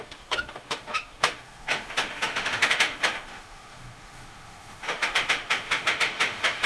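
Metal knocks and clanks, then a fast, even rattle of sharp clicks, about eight a second, from about four and a half seconds in, over a steady low hum of machinery.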